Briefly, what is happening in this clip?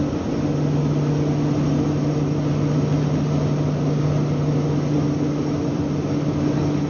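LET L-410UVP-E's twin Walter M601E turboprops and propellers at steady cruise, heard inside the cabin: a loud, steady drone with a low propeller hum that wavers slightly now and then.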